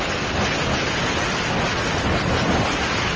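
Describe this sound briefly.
Steady, loud rush of slipstream wind over a camera mounted outside the wing of a C42 ultralight in flight, a constant noise with no clear engine note standing out.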